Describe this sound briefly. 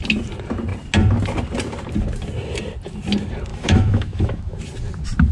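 Click-type torque wrench and a 17 mm wrench working a front brake caliper bolt: scattered sharp metallic clicks and clinks.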